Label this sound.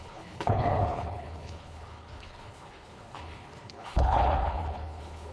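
dart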